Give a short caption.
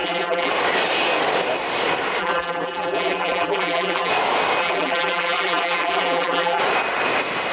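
F-35B jet running in a continuous loud roar with a faint high whine over it as the jet hovers.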